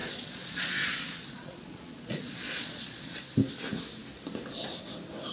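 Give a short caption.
A cricket chirping steadily.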